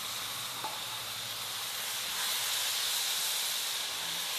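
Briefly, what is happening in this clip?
Chopped tomatoes, mint leaves and shallots sizzling and hissing in hot oil in a stone pot as they are stirred, with steady spitting crackle.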